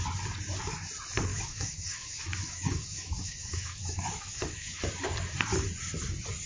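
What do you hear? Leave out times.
Whiteboard duster rubbing across a marker whiteboard in repeated, irregular wiping strokes.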